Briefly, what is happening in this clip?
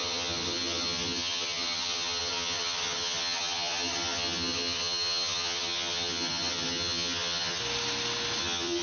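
Bissell PowerForce Helix bagless upright vacuum cleaner running on carpet: a steady whooshing motor whine, with a lower note that rises and falls in pitch over and over.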